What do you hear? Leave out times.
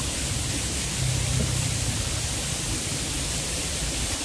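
Steady rushing of a small stream's flowing water.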